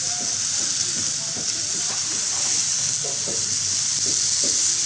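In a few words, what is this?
sizzling prawns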